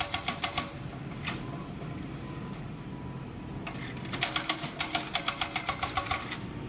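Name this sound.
excavator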